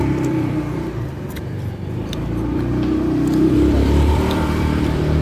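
A motor vehicle engine running on the road close by, revving and growing louder to a peak about three and a half seconds in, then easing off slightly.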